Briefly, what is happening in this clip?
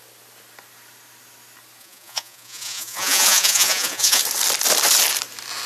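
Plastic packaging bag crinkling and rustling as it is pulled off a computer monitor by hand.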